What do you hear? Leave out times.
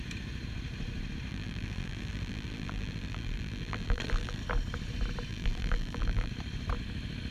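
Motorcycle engines idling steadily while the bikes wait at the lights.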